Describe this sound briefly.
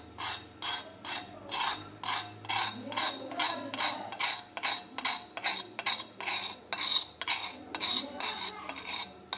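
Steel knife blade scraping ghee-lamp soot off a metal plate in short repeated strokes.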